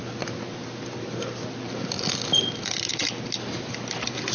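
Metal tweezers scraping and clicking against solid bismuth crystals as a crystal is pried at. A quiet stretch gives way, about two seconds in, to a run of sharp scratchy clicks, and there is a single knock near the end.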